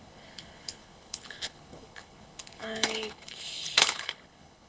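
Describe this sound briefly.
Small plastic clicks and taps from handling a false-eyelash case.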